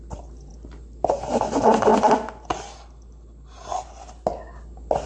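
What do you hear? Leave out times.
Paper cups being handled and scraped across a wooden floor in several short rubbing bursts.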